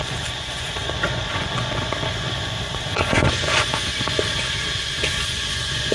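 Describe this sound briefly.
Dry fallen leaves rustling faintly as young macaques move and play on them.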